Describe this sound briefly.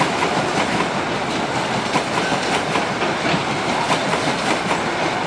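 A long, heavily loaded coal train rolling past, its wagon wheels clicking over the rail joints and slowly fading as the train draws away.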